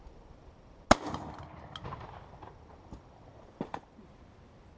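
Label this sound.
shotgun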